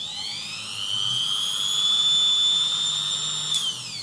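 Electric drill running free with a small abrasive cut-off disc in its chuck: a high motor whine rises as it spins up, holds steady, then falls away after a click near the end as it spins down.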